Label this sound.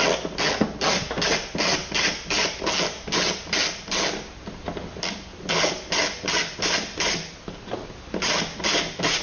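screwdriver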